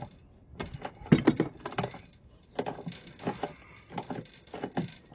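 Socket wrench with a 17mm socket being fitted and worked on a bolt: a string of irregular clicks and clinks of ratchet and tool against the bracket.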